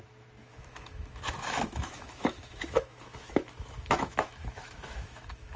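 A cardboard trading-card box being torn open by hand and the cellophane-wrapped packs inside handled: an irregular run of sharp rips, taps and crinkles starting about one and a half seconds in, after a quiet start with a low steady hum.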